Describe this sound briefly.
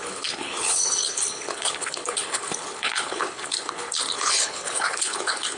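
Eating curry and rice by hand: wet squishing and smacking as fingers mix oily mutton curry into rice, with lip-smacking chewing, a dense run of sharp irregular wet clicks.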